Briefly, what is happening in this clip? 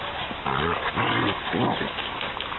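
Maremmano-Abruzzese sheepdog growling.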